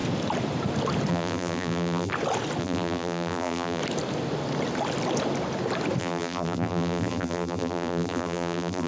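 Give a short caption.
Kayak paddle strokes on calm water: blades dipping in with small irregular splashes and drips, over a faint steady hiss.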